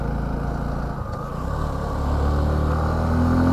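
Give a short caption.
Suzuki V-Strom 250 parallel-twin engine running under way.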